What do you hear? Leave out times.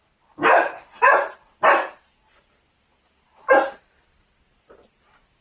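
St Bernard puppy barking in short, sharp barks.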